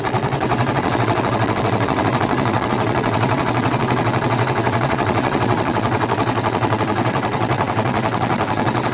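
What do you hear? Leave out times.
Domestic sewing machine stitching at high speed for free motion embroidery, its foot pedal pressed nearly to the floor: a steady, rapid clatter of needle strokes.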